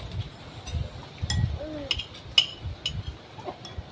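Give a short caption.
Spoons clinking against china plates now and then during a meal, with a few low knocks and rustles in between.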